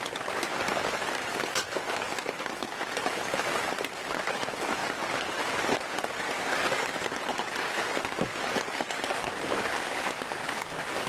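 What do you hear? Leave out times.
Heavy rain falling: a steady hiss with many sharp individual drops striking a hard surface.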